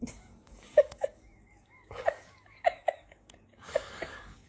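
Short, soft vocal sounds from a person, about half a dozen separate brief noises spread over a few seconds, with a breathy rustle about four seconds in.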